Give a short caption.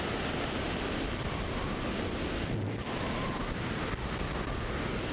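Freefall airflow blasting across a helmet-mounted action camera's microphone: a loud, steady rush of wind noise.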